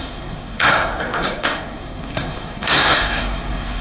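Scope being attached to an Absolute Zero quick-detach claw mount on an AR-15: two sharp metal clicks, a lighter one about a second in and a louder snap near three seconds as the claws seat and lock in the spring-loaded base.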